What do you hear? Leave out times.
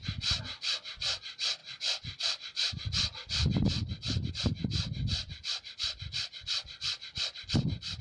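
Bhastrika pranayama.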